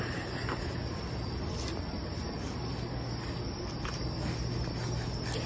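Steady background hum and hiss with no distinct event, with a faint, even high-pitched tone above it.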